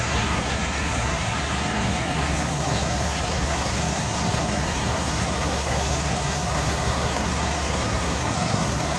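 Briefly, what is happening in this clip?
Passenger boat's engine running steadily, heard from inside the passenger cabin: a loud, even drone that holds unchanged throughout.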